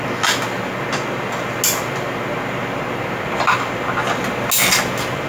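A handful of light, sharp clicks and taps at irregular intervals over a faint steady hum, the loudest a quick double click near the end.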